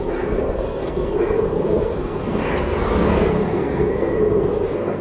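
Steady rushing wind and tyre noise from riding a bicycle along a paved road, the wind buffeting the microphone.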